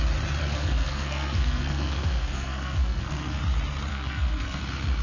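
Mahindra Arjun tractor's diesel engine running steadily under load while it pulls a disc harrow through a flooded, muddy field. Under it a low rumble swells about every three quarters of a second.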